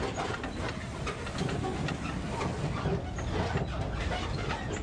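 Open-air sightseeing road train on the move: a steady low engine and road rumble with rattling from the cars.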